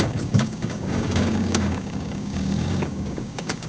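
Boots and a wooden plank knocking on a boat's deck, a few sharp thuds near the start, over a steady low engine hum.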